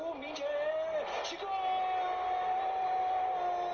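A man shouting in celebration of a goal: a few short rising and falling cries, then one long call held on a single pitch for over two seconds.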